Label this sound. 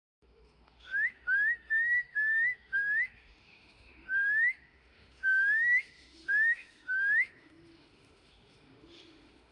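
parakeet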